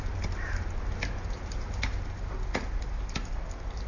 Moskau, kirgisiche Eishacker im Februar
Moscow, Russia